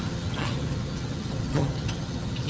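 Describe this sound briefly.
Tap water running steadily from a sprayer onto a plastic cutting board, with scattered sharp clicks and taps of a knife on the board as an eel is filleted, over a steady low hum.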